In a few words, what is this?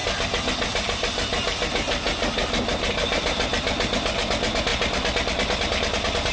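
band saw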